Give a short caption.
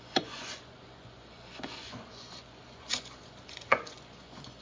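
Chef's knife slicing a raw potato on a wooden cutting board.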